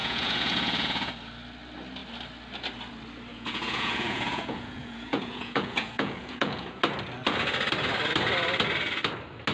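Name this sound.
excavator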